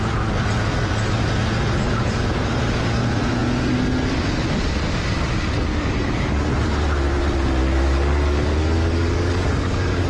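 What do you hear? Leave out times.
Go-kart engine running flat out in a race.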